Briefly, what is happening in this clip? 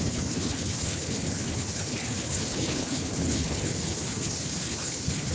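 Steady heavy rain during a thunderstorm, a continuous even hiss, with a low rumble of thunder rising and falling beneath it.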